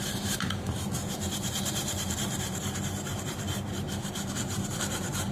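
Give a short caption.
A toothbrush scrubbing a circuit board in rapid back-and-forth strokes, cleaning the freshly soldered IC pins.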